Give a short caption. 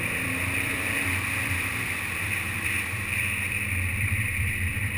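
A BMW 530d driving steadily along a road: its straight-six diesel engine together with tyre and wind noise make a continuous low rumble, heard muffled through a GoPro's sealed waterproof housing.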